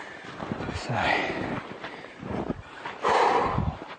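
A man breathing hard while hiking through snow, with two heavy exhales: a moderate one about a second in and a louder one a little past three seconds.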